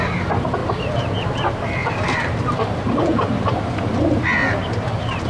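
Chickens clucking, with short high chirps and lower calls scattered throughout, over a steady low hum.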